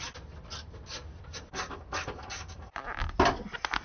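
Hand screwdriver backing a fastener out of a car's plastic underbody panel, a regular rasping scrape with each turn. A single louder knock comes a little past three seconds in, followed by a few light clicks.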